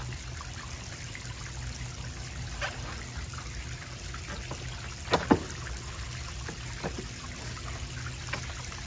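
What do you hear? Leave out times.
Arm-wrestling table and gripping hands giving about a dozen sharp clicks and knocks at irregular moments as two arm wrestlers strain.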